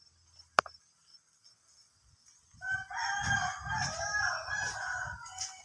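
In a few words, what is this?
rooster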